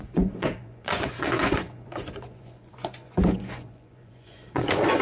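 Paper grocery bag rustling and cardboard boxes being handled and set down on a countertop, with a few sharp knocks and two longer bursts of rustling. A steady low hum runs underneath.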